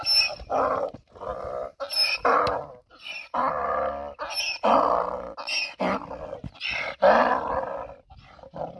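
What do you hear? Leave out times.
A donkey braying.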